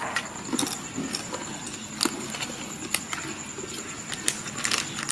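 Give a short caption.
Scattered crackles and clicks of a plastic snack wrapper being handled, over a faint steady high-pitched tone.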